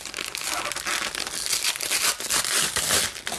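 Corrugated cardboard box being torn open by hand, with crinkling of its plastic wrapping: a run of rough tearing rasps that grow louder about one and a half seconds in.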